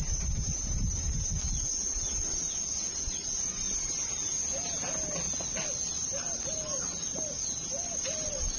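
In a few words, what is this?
insects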